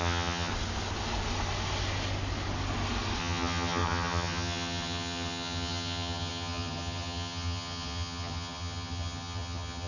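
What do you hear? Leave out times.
Steady rain falling, a constant hiss with a few brief ticks.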